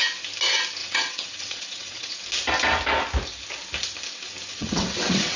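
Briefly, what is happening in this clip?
Chopped onion sizzling in a hot frying pan.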